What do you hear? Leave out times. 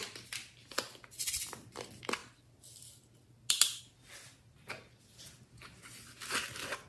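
Small plastic novelty containers being handled and pried open by hand: irregular plastic clicks, snaps and scrapes, many short sounds at uneven intervals.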